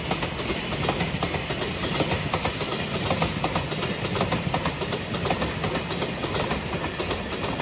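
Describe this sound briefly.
Container freight train hauled by an electric locomotive passing close by, its wagon wheels clattering steadily over the rail joints.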